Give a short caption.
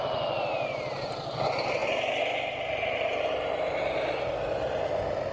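RC Volvo L250G scale wheel loader working its bucket, with a steady motor and engine hum that wavers in pitch as it loads.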